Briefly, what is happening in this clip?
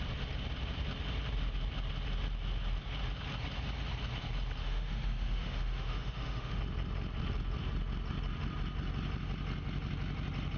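A 2005 Ford F-250 Super Duty pickup's engine idling steadily.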